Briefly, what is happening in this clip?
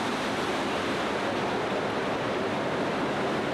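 Steady, even din of a large indoor hall: distant crowd chatter blurred into a continuous roar.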